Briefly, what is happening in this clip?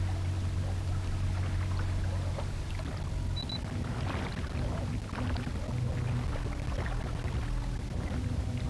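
Small boat moving slowly under a Minn Kota electric trolling motor: water lapping and trickling along the hull over a steady low hum.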